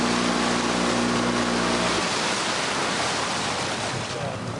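A boat's engine runs with a steady hum and cuts off about two seconds in, leaving wind buffeting the microphone over the wash of the sea.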